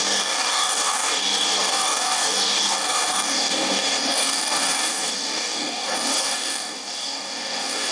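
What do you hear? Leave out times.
A metal lathe runs with a steady whine while a boring bar cuts inside a spinning metal workpiece, making repeated bursts of grating cutting noise as it feeds in to a depth stop.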